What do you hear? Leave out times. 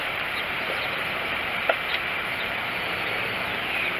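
Small fatwood-shaving tinder fire with dry twigs being piled onto it.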